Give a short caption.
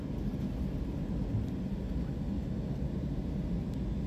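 Cabin noise of an Airbus A320 taxiing: a steady low rumble from the jet engines at idle and the airframe rolling along the taxiway, with a couple of faint steady whining tones above it.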